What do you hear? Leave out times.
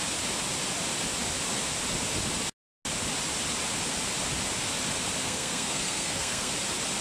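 Wide curtain waterfall's steady rush of falling water, an even hiss that is brightest in the high end.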